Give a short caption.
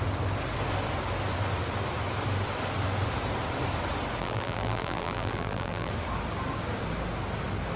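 A boat running on a lake: a steady low engine drone under the loud rush of churning water from its wake.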